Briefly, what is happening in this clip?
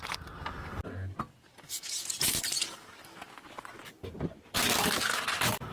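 A car tyre rolling onto and crushing brittle things on asphalt, among them hard candy canes and a plate of small hard-shelled candies.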